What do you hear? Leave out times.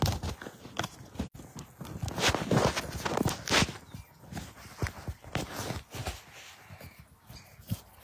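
Handling noise from a camera being lowered and repositioned.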